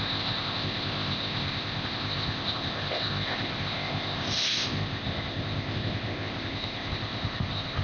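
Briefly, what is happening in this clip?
Diesel semi tractor running at low speed as it pulls a loaded lowboy trailer past.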